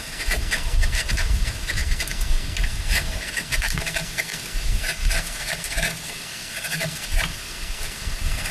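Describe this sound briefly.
Hand-pushed chisel paring wood, scraping in short irregular strokes with light clicks as thin shavings curl off, over dull low knocks.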